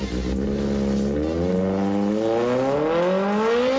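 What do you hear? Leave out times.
Kawasaki ZX-6R's inline-four engine revved hard through an SC Project slip-on exhaust.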